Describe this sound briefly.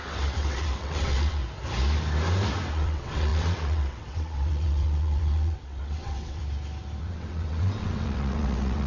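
Dodge M37's six-cylinder flathead engine running hard on a chassis dyno, revving up and dropping back several times in a power run.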